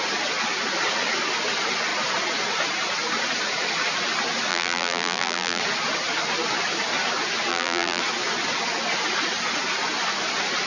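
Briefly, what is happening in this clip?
Steady, even rushing hiss, like running water, with no distinct calls or knocks in it.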